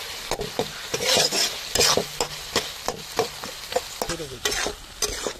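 A metal spatula stirring and scraping a thick masala in an aluminium kadai, with sharp irregular clinks of the spatula against the pan. The masala sizzles underneath.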